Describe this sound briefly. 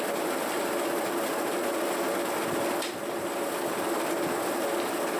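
Antique sawmill's belt-drive power unit engine running steadily at a constant pitch, with a click and three brief dips in level.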